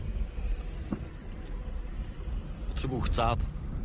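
Car driving on a paved road, heard from inside the cabin: a steady low rumble of engine and tyres.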